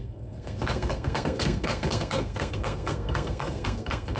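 Boiled eggshells being cracked and peeled by hand, a quick run of sharp clicks and crackles, about six a second, starting about a second in.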